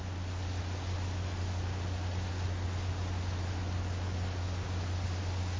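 Crushed dolomite stone pouring steadily off a conveyor belt onto a stockpile: a continuous rushing noise over a steady low hum.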